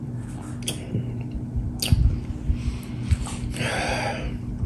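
Mouth sounds of someone tasting a sip of rye whiskey: a few small clicks and lip smacks, then a breathy exhale about three and a half seconds in.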